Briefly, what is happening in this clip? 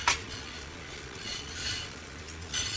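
Eating utensils clinking and scraping against plates and dishes at a table-grill meal.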